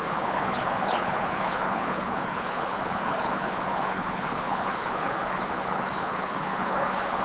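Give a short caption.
Orchard air-blast sprayer running at a distance.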